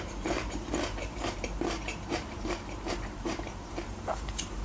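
A person chewing food with the mouth closed, close to the microphone: a run of short, wet mouth clicks and squelches, a few every second.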